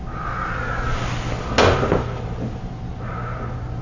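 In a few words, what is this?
breathing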